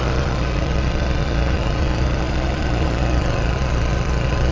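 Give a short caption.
Steady low hum and hiss with no distinct events.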